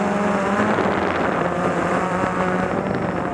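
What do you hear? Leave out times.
Electric motors and propellers of a small radio-controlled camera drone whining steadily in flight, the pitch wavering and shifting a little as it manoeuvres.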